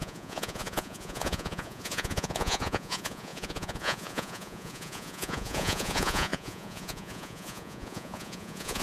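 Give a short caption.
Ground meat being kneaded by hand in a stainless steel bowl: gloved hands squelching, slapping and scraping through the mixture in a dense, irregular run of wet clicks.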